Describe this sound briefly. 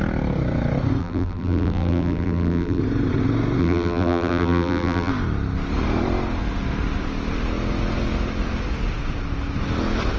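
Engine of a heavy adventure motorcycle under way, its note rising and falling as it accelerates and eases off through the gears.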